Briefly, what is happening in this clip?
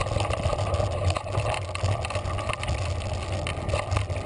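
Mountain bike riding fast down a dirt trail, heard through a handlebar-mounted camera: a steady loud rush of wind on the microphone and tyre noise, with fine rattling clicks from the bike.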